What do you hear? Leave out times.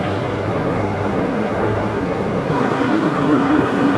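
Steady room noise of a lecture hall: an even hum and hiss with a low droning tone underneath, no speech.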